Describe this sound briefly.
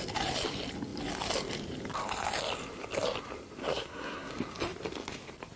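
Close-miked eating sounds: irregular crunchy bites and chewing.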